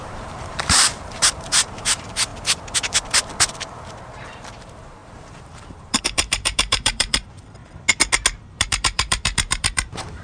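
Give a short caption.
A wooden 2x4 board dragged as a screed over loose, dry compost-and-topsoil mix.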